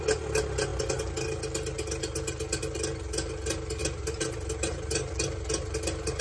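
Mercury 25 hp outboard motor idling steadily, its firing a fast, even pulse.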